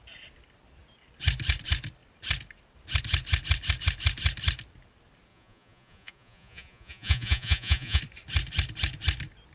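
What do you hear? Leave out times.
Airsoft electric rifle (AEG) firing full-auto bursts.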